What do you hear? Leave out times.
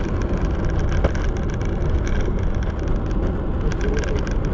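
Segway Ninebot ES4 electric scooter riding over the street, its solid tyres giving a steady road rumble with frequent short rattling knocks from the vibration.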